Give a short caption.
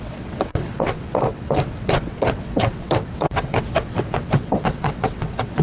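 Chef's knife chopping on a cutting board: irregular knocks while mincing soaked sea staghorn seaweed (cheonggak), a quieter stretch.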